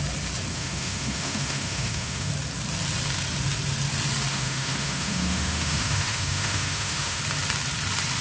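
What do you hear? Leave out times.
Chopped spinach sizzling steadily in hot oil and spice masala in a non-stick frying pan, with a low hum underneath. A wooden spatula stirs it.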